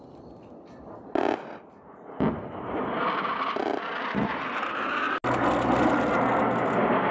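Fighter jet engines of Saab Gripens flying overhead: a broad engine noise swells from about two and a half seconds in, cuts off abruptly about five seconds in, then comes back loud and steady. Two short loud sounds come before it, about one and two seconds in.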